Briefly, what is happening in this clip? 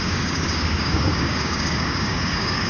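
Open-air tree-park ambience: a steady high-pitched insect drone over a low rumble of distant traffic.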